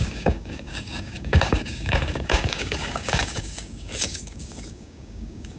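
A paper instruction leaflet being folded and handled: rustling and crinkling with several sharp crackles in the middle, then quieter toward the end.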